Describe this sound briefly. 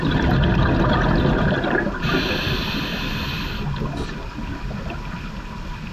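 Scuba diver breathing through a regulator underwater: short hissing inhalations alternate with longer, louder rushes of exhaled bubbles, three exhalations in all.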